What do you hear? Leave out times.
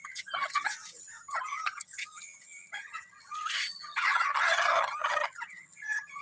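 Domestic turkeys calling.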